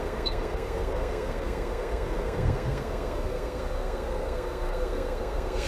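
Steady low hum with faint hiss, the room tone of the workbench, with no distinct event.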